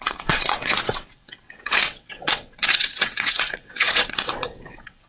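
Small cosmetic product packaging being handled close by. There is a sharp click about half a second in, then scattered crinkles and rustles.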